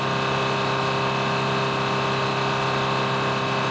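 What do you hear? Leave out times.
Engine of a munitions loader running steadily at idle.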